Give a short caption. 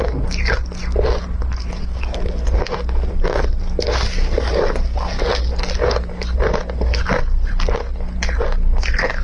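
Close-up crunching of ice chunks being bitten and chewed: a dense, continuous run of crisp crunches, over a steady low hum.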